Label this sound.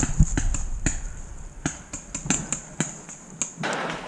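footsteps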